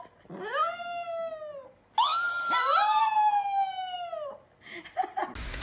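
Chihuahua howling: a series of long howls that rise and then slide down in pitch, two of them overlapping in the middle, ending about four and a half seconds in.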